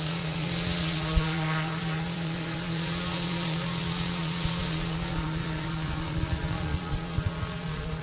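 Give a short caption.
FlyWing FW200 micro RC helicopter in flight: the steady whine of its direct-drive electric motor and spinning rotors, holding one even pitch throughout, with a low uneven rumble underneath.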